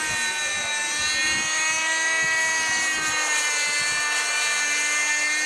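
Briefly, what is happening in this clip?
G-Smart 18-size nitro RC helicopter in flight: its glow engine and rotors run with a steady, many-toned whine whose pitch rises and falls slightly. The owner suspects the engine is getting too little nitro here.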